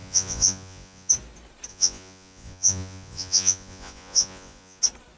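Computer mouse and keyboard clicks: about a dozen sharp, irregularly spaced clicks and ticks from clicking, scrolling and typing, with a few soft low thumps.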